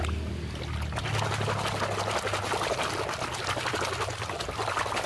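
Water splashing and sloshing in a plastic basin as a hand churns and scrubs a toy car under the surface. There is a dense run of small splashes that dies down just before the end.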